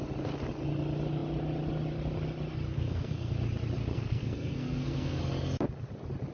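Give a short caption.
Motorcycle engine running as the bike is ridden.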